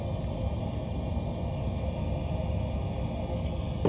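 Steady low background rumble with one short knock near the end.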